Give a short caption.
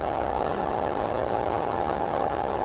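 Diesel train running along the track at speed.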